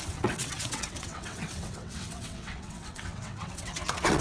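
Two Canaan dogs playing rough, with the scuffling noises of their play and a louder burst of noise about four seconds in.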